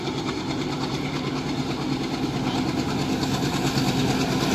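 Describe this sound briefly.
Horn of an approaching WDM-3A diesel locomotive.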